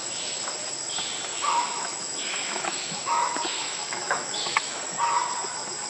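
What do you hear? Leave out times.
Steady high-pitched drone of forest insects.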